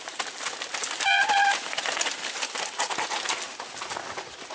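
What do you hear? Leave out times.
Mountain bikes rattling and clicking over a rough, stony forest trail.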